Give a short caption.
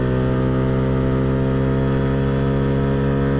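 Honda Grom's single-cylinder engine under full throttle.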